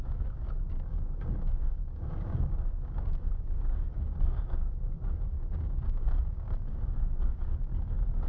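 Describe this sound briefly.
Car driving on a gravel road, heard from a dashcam inside the car: a steady low rumble of tyres and engine, with frequent small knocks and crackles from the gravel under the wheels.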